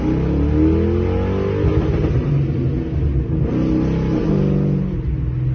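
Ford Mustang engine heard from inside the cabin under hard acceleration, its pitch climbing as the revs build and held high in one gear, with a drop in pitch about three and a half seconds in. The automatic transmission is holding the gear too long before shifting.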